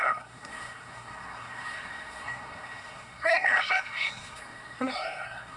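Domestic cat making odd, chirping meows while watching birds through a window, three calls with wavering, upward-gliding pitch: one right at the start, one about halfway through and one near the end.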